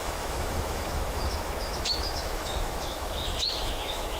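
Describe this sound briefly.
Birds singing in repeated trilled phrases with short falling chirps, two phrases louder than the rest, over a low steady hum.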